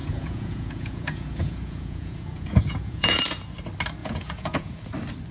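Metal tools and diesel injector parts clinking and knocking during injector work. The loudest is one sharp metallic clank with a brief ring about three and a half seconds in.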